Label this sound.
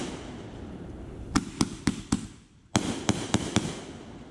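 fireworks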